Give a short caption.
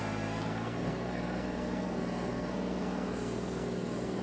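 Kubota L2501 compact tractor's three-cylinder diesel engine running steadily while the tractor drives.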